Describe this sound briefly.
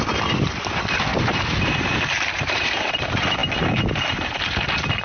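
Concrete cinder block dragged by a cord over dirt and gravel, scraping and knocking continuously.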